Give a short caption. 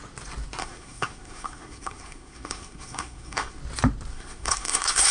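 Foil trading-card pack wrappers being torn open and crinkled.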